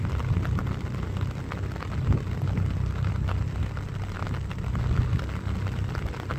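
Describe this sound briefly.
Swaraj tractor's diesel engine running steadily as it pulls a rotary tiller through a flooded paddy field. Rain falls on the water throughout, as a steady hiss with many small drop ticks.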